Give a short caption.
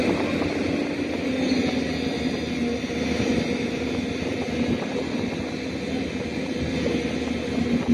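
Heavy diesel engines of an excavator and a stuck tipper truck running under load as the excavator bucket pushes the truck through sand.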